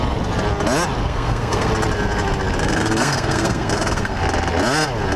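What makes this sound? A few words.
motocross bike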